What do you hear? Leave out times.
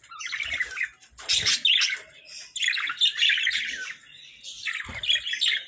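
A flock of budgerigars, Hagoromo budgies among them, warbling and chirping in dense overlapping bursts with brief pauses, with an occasional short squawk. A few soft knocks sound now and then.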